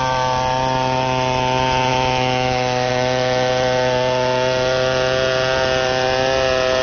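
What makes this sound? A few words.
chainsaw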